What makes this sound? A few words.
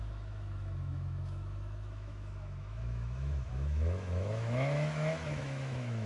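car engine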